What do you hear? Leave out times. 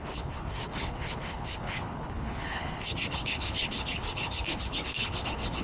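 Hoof rasp filing a horse's hoof in long runs of quick back-and-forth strokes, with short pauses between runs and a few sharp clicks.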